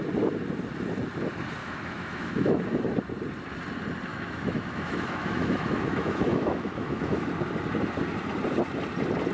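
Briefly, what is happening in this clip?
Kubota DC-105X combine harvester running under load while cutting rice: a steady drone of diesel engine and threshing machinery, with wind buffeting the microphone.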